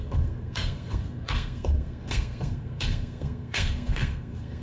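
Sharp hand claps from a cheerleader performing her routine without chanting, keeping a steady beat of about one every three-quarters of a second, with a dull thud under some of them.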